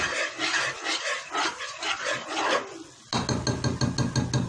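A wire whisk stirring a thick ghee-and-flour roux in a metal pot, scraping softly, then about a second past the halfway point a fast run of clinks, roughly six a second, as the whisk beats against the pot.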